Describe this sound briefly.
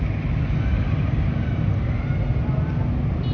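Wind buffeting the microphone: a loud, uneven low rumble with a hiss above it.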